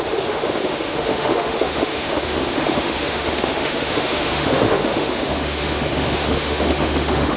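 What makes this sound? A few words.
waterfall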